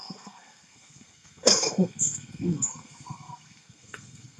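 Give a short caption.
Scattered short, high-pitched animal chirps and squeaks over quiet outdoor background.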